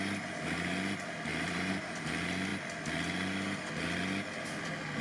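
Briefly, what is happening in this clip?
The engine of a Mercedes-Benz Unimog stuck in deep mud, working hard under load while it is winched out.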